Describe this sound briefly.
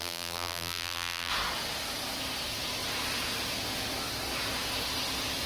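Steady hiss with a few louder rushes.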